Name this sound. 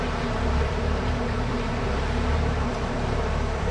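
boat engine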